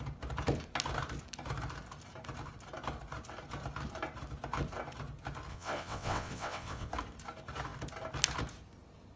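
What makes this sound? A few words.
cheese grater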